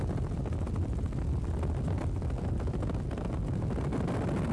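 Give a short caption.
Helicopter rotor and engine noise heard from inside the cabin in flight: a loud, steady drone with an airy rush on top.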